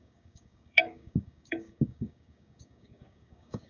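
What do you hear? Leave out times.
Fishing rod and reel gear clicking and knocking against a plastic kayak while a hooked fish is played.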